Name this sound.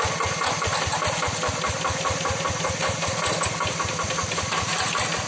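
hand tractor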